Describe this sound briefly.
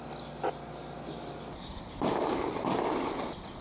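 Four shotgun shots in two quick pairs.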